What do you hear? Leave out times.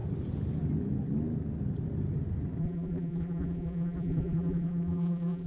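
Engines and exhausts of lowered cars running at low speed as they creep along one after another, their low hum rising and falling in pitch with the throttle.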